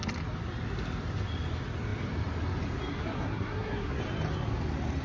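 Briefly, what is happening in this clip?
Busy street background: a steady rumble of road traffic with indistinct voices, and a few short horn toots.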